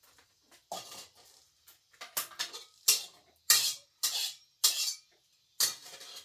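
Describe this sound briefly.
Metal pots and utensils clattering and scraping.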